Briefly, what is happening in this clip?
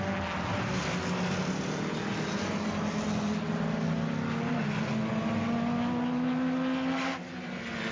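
Several classic cars racing, their engines running hard, the pitches of more than one engine rising and falling at once as they accelerate, change gear and pass.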